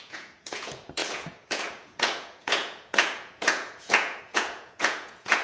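Audience clapping a steady beat in unison. It is ragged at first and settles within about a second and a half into about two claps a second.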